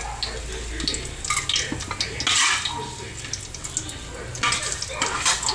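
Metal spatula scraping and clinking against a metal wok as fried garlic is scooped out into a bowl, in irregular strokes, the loudest about two and a half seconds in.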